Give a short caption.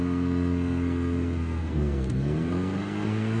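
1977 Honda Civic CVCC's carbureted four-cylinder engine idling steadily on full choke, which richens the mixture for a cold engine.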